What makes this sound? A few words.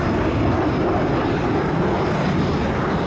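jet engine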